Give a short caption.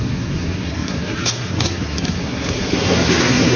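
Spark-plug socket wrench working the spark plug loose from a Honda Win motorcycle engine: a few sharp metallic clicks, over a steady low hum.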